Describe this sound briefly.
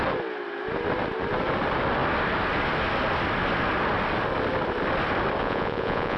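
Racing quadcopter's Sunnysky 2204 brushless motors and propellers whining loudly through the onboard camera's microphone, over a dense rush of air noise. The pitch rises and falls with the throttle.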